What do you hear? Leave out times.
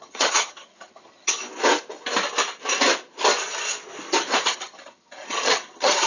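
Metal robot-costume stilt legs of aluminium tube clanking and rattling with every step as they are walked in, their metal bowl-shaped feet knocking on the floor.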